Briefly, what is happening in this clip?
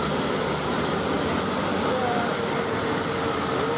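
Diesel engines of sand-loaded light dump trucks labouring up a hill, mixed with passing motorcycles and road traffic.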